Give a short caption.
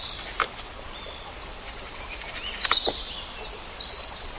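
Cut pieces of stained glass being handled and set down on a worktable, with scattered light clicks and short high squeaks and clinks.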